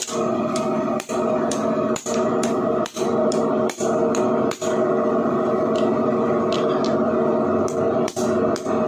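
Irregular sharp metallic taps and clicks, about a dozen in all, as a steel cover plate is handled and seated on the engine's aluminium crankcase. Under them runs a steady hum with several held tones.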